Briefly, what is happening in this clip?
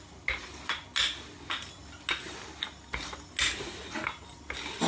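A rolling pin with metal handles clicking and knocking as it is rolled back and forth over dough.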